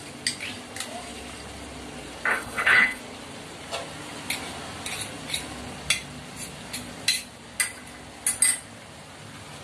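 Metal spatula scraping and clanking against a steel wok while stirring a thick mix of diced pork, potatoes and carrots. The knocks come irregularly, the loudest about two to three seconds in and another run of them in the second half.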